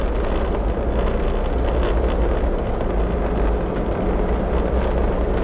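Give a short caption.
Vehicle driving steadily on a snow-packed gravel road: continuous tyre and road noise over a low engine rumble, with a fine crackle of gravel and grit under the tyres.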